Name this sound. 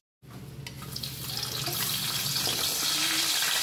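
frying food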